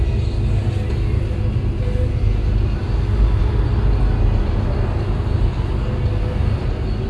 cologne, alteburger strasse, kiosk
radioatmo, bestellung und service in kölner südstadtkiosk, morgens
- soundmap köln/ nrw
project: social ambiences/ listen to the people - in & outdoor nearfield recordings